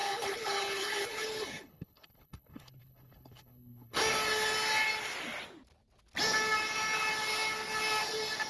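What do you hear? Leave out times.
Electric router running in three runs with a high steady whine while routing the edge of a round oak tabletop.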